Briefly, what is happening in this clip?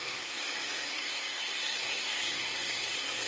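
Electric hand mixer running steadily, its beaters whirring through cream cheese and sweetened condensed milk batter in a glass bowl.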